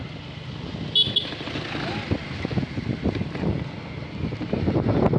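Moving vehicle with engine and road noise on a dirt road, and a short high-pitched sound about a second in. Voices rise near the end.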